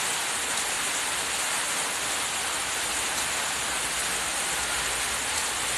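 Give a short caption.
A steady, even hiss at a constant level, with soft low bumps now and then.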